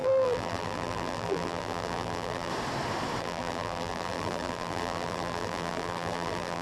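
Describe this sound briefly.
Whitewater rushing steadily over the falls and rapids.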